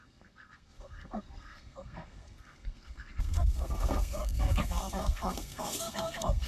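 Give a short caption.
Domestic geese honking as they walk.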